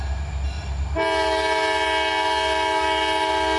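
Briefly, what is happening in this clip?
Great Lakes Central Railroad diesel locomotive sounding its horn, a chord of several tones, in the grade-crossing pattern: long, long, short, long. After the last blast the diesel engine's low rumble grows loud as the locomotive passes close by.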